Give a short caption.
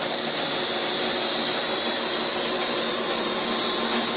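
SHJ-30 twin-screw plastic extrusion line running: its electric drive motors and gearbox hum steadily under a high, steady whine. A few faint ticks come through now and then.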